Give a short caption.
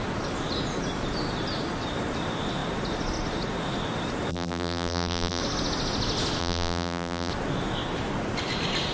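Rainforest ambience: a steady hiss of background noise.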